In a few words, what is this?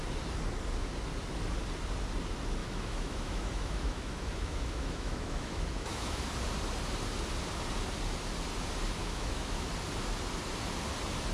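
waterfall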